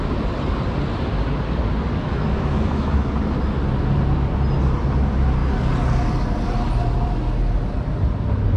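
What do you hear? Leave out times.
Steady city street traffic: cars and other motor vehicles running and passing.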